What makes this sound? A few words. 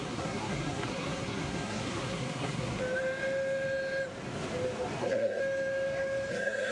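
whistle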